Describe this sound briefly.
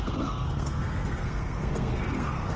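Dirt bike engines revving up and down hard as the bikes ride through deep sand, heard up close from on board.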